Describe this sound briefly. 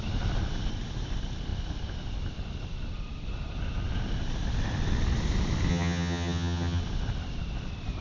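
Wind rushing over an onboard camera on a Turnigy Rogue RC glider in flight, with a whine from its electric motor gliding slowly up and down in pitch.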